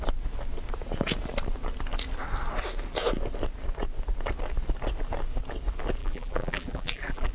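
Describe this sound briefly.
Close-up eating sounds: biting and chewing a chocolate crepe towel-roll cake with cream, a run of small mouth clicks and soft chews.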